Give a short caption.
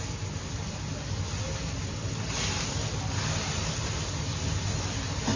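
Steady rushing of a gas wok burner under a wok of simmering broth, with a light sizzle, as utensils stir the food.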